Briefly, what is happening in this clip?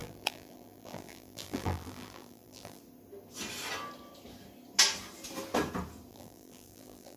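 Hands handling a small surprise toy and its packaging: a series of short rustles, clicks and taps, irregularly spaced, over a faint steady hum.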